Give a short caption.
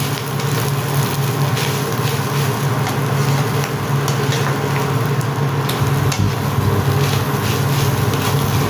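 Sticky (glutinous) fried rice sizzling in a nonstick pan while a plastic spatula stirs and scrapes through it, with frequent small clicks of the spatula against the pan.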